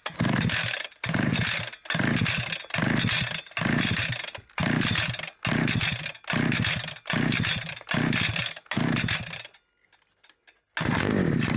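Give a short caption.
SGS 52cc two-stroke strimmer engine being cranked on choke with its recoil pull-cord.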